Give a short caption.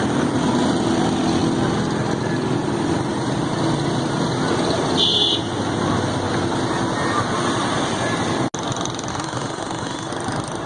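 Steady rush of floodwater flowing through a street, mixed with the engines of vehicles wading through it.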